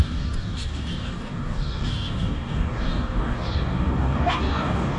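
A cat gives one short meow that rises sharply in pitch about four seconds in, over a steady low rumble.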